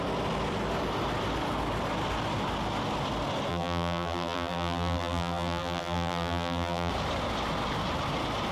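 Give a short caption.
Trailer sewer jetter running steadily at high pressure: engine and pump drone under the loud hiss of a high-torque jetting nozzle spraying water inside a 24-inch corrugated plastic pipe.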